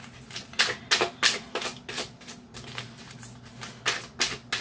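A deck of reading cards being shuffled by hand: a quick, uneven run of crisp clicks and slaps, a few a second.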